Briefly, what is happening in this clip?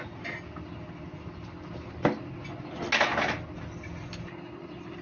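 Metal tools and motorcycle clutch parts clinking as they are handled during clutch assembly.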